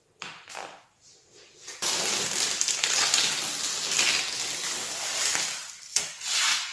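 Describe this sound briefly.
A few light clicks and scrapes as a screwdriver tightens the screw of a wall socket cover.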